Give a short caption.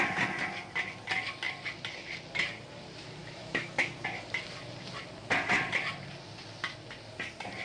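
Long-handled metal spatula scraping and clanking against a large steel wok while fried rice is stir-fried. It comes in quick, irregular clusters of strokes.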